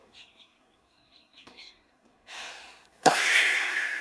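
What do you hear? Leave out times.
People laughing.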